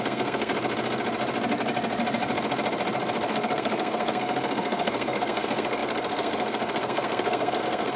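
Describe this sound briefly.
Ricoma EM1010 ten-needle embroidery machine starting up. There are a few clicks and short motor moves.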